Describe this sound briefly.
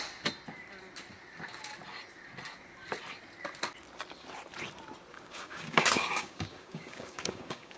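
Knife slicing lamb liver on a wooden cutting board: irregular sharp knocks of the blade against the board.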